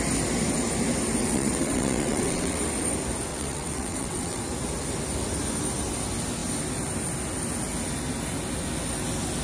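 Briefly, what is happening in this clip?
Steady jet-turbine noise from a parked Airbus A318.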